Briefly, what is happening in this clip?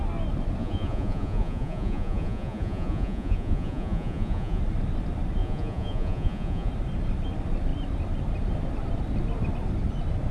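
Steady outdoor rushing noise, heaviest in the low range.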